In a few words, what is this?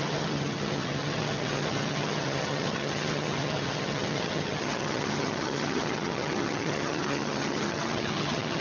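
river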